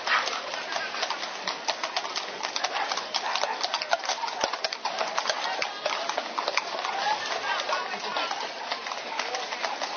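Hooves of several ridden horses clip-clopping on a paved street at a walk, a steady run of sharp clicks, with crowd voices around them.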